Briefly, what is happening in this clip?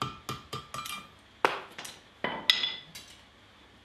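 Blacksmith's hand hammer striking hot steel stock held in tongs on the anvil horn.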